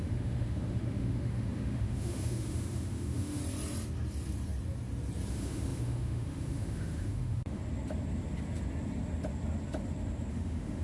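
Road traffic on a city street: a steady low rumble, with the hiss of passing vehicles swelling twice in the first half. A few faint clicks follow in the second half.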